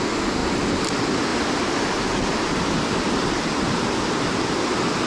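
Flowing river water making a steady, even rushing sound.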